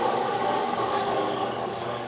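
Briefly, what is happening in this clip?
Small radio-controlled truck's electric motor and gearbox whining as it drives on concrete while towing a metal trailer, the whine rising and falling in pitch as it speeds up and slows, with tyres rolling on the concrete.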